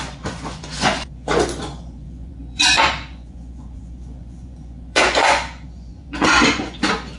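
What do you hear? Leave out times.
Dishes clinking and clattering as they are handled and put down, in a series of short, irregular knocks and scrapes.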